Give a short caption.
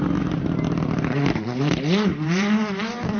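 Rally cars passing one after another at full throttle, about four in turn, their engines revving up and dropping back through fast gear changes.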